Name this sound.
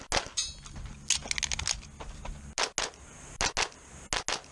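pistol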